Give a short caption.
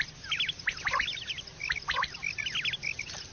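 Quail (batair) calling over and over: a quick, irregular string of short chirps and squawks.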